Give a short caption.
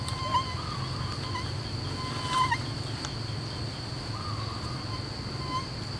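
Steady high-pitched insect drone.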